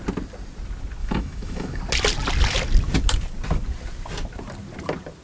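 Wind rumbling on the microphone in a small open boat, with a rush of noise and several sharp knocks and rattles of gear being handled in the hull, loudest about two to three and a half seconds in.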